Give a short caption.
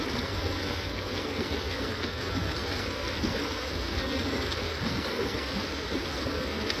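Steady rushing of a fast-flowing river over its rocky bed, with a few faint small knocks.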